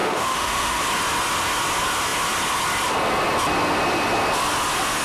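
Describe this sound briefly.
Belt-driven stone lathe running steadily with its electric motor humming, while a hand-held cutting tool scrapes against spinning soapstone. The sound shifts in character several times.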